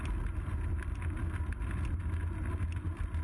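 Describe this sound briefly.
Wind rushing over the microphone of a seat-post-mounted GoPro on a moving bicycle, mixed with tyre and road noise: a loud, steady low rumble.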